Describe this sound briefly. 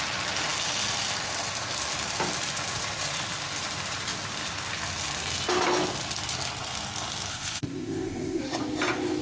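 Dosa batter sizzling on a hot, oiled cast-iron tawa, with a few sharp clacks and scrapes of a metal spatula against the pan.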